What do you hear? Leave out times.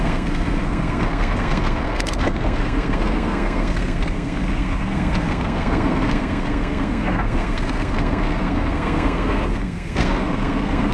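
Steady wind buffeting the microphone during a downhill run, mixed with a constant rumble of movement.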